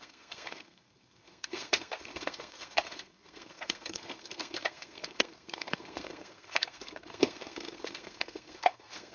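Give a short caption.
Hand work on electrical wiring in a distribution board: irregular clicks, taps and rattles from a screwdriver at the terminals and stiff installation cables being bent and routed, with rustling in between.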